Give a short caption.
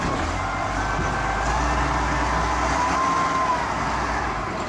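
Diesel engine of a Chenggong ZL30B-II wheel loader running under load as it scoops soil and broken rock, its whine rising and falling in pitch as it works.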